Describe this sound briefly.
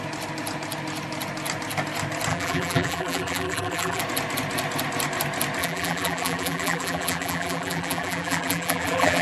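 Sewing machine stitching a quarter-inch seam through pieced quilt fabric, running continuously with a fast, even patter of needle strokes.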